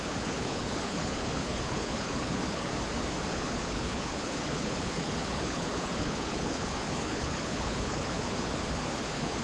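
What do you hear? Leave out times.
Running water in a cave, a loud, steady, unbroken rush.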